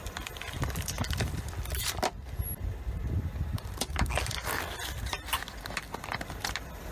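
Slime-filled thin plastic cups cracking and crinkling under a slowly rolling car tyre: a run of sharp snaps and crackles over the low rumble of the car, the loudest snap about two seconds in.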